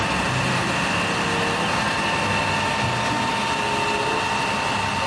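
Water cannon on an Isuzu FVZ water tanker truck spraying a long jet of water. It makes a steady rushing noise with a faint steady whine.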